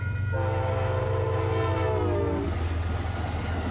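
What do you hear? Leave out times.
Metro-North passenger train's multi-tone air horn sounding several blasts as it comes up, its pitch dropping as it passes.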